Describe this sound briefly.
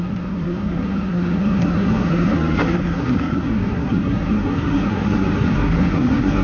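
New Holland 555E loader backhoe's four-cylinder diesel engine running steadily while the backhoe arm is worked, the engine note swelling and easing as the hydraulics take load. A few clunks from the boom and linkage come through now and then.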